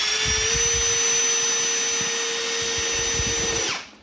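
Cordless drill driving a screw through a corner piece of a poly beehive box: the motor winds up in pitch over the first half-second or so, runs steadily for about three seconds, then stops suddenly.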